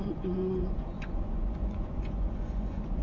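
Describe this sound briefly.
Steady low rumble inside a car cabin, with a few short hummed notes from a woman's voice.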